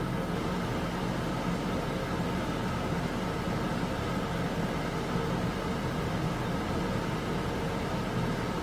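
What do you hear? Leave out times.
A wok of beef fat pieces boiling hard in water over a gas burner, the early wet stage of rendering tallow, heard as a steady rushing noise under a constant hum.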